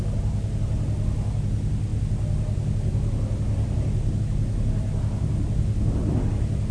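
Steady low background rumble and hum with no sudden sounds.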